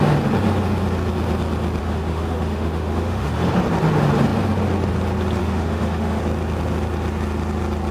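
1991 Oldsmobile Bravada's 4.3-litre V6 idling steadily at about 1,000 rpm just after a cold start on a new battery, with two brief wavers in the engine note.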